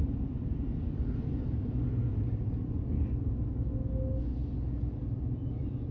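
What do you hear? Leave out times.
Interior noise of a moving 2012 small village bus: the diesel engine hum and road rumble heard from a passenger seat inside the cabin.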